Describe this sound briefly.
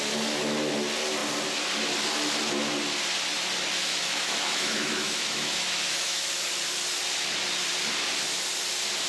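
Stihl pressure washer running steadily, its motor and pump humming under load while the water jet hisses against a slatted pig-pen floor.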